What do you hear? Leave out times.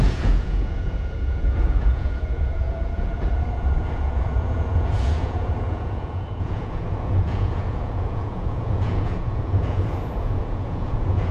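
Nankai 6000 series electric train pulling out of the platform, its wheels clacking over the track as the cars run past.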